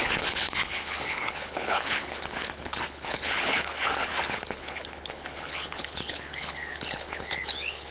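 Saint Bernard eating raw minced food from a stainless steel bowl and an offered hand: wet, irregular chomping and slurping with smacking clicks, sharpest in a cluster about half a second in.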